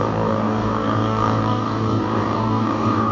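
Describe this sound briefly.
Road traffic: cars driving past close by.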